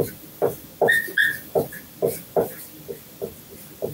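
Dry-erase marker writing on a whiteboard: about ten faint short pen strokes, with two brief high squeaks of the marker tip about a second in.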